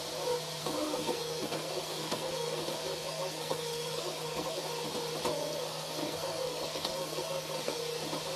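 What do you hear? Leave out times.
Emblaser blue diode laser engraver at work on a marking pass: its stepper motors whine in shifting tones as the gantry drives the laser head along the engraving path, over a steady low hum.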